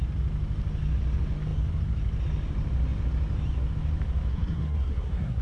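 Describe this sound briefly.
Motor scooter engine running with a steady low rumble, close to the scooter-mounted camera.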